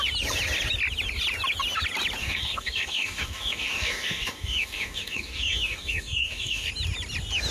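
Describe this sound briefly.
A flock of hens clucking in a fast, dense chatter as they are hand-fed through chicken wire.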